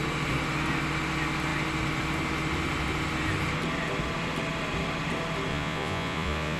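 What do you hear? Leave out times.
Heavy diesel engine idling steadily, an even low hum with no change in speed.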